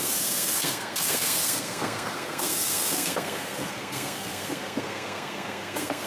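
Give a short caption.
Automatic L-sealer shrink-wrapping machine running.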